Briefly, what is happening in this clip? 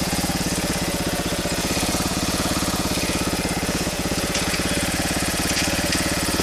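Trail motorcycle engine running steadily while the bike is ridden along, heard from a helmet-mounted camera.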